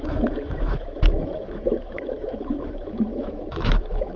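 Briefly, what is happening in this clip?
Muffled, steady rush and gurgle of water flowing through a fish-ladder pool, picked up underwater through a GoPro's waterproof housing. A dozen or so sharp knocks and clicks are scattered through it.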